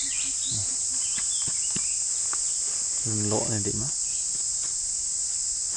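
A steady high-pitched insect drone with a few soft thuds from a small axe blade chopping into dry dirt.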